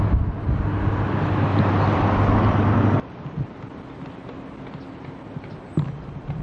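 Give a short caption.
Wind gusting against a camcorder's microphone, with uneven low rumbling buffets.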